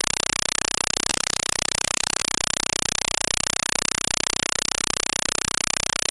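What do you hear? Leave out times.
Steady, even hiss with no other sound in it: noise on the otherwise silent soundtrack of an old 8mm film transfer.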